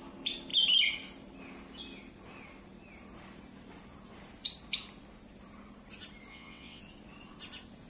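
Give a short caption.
Several wild birds calling over a steady high insect drone, like cicadas or crickets.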